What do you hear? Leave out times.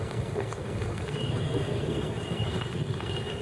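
Heavy rain pouring steadily in a thunderstorm.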